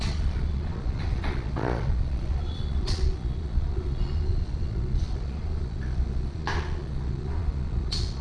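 Scattered sharp taps and clicks from kitchen work, with eggs being cracked with a knife and a ladle stirring in a pan, over a steady low rumble.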